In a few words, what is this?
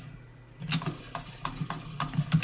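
computer keyboard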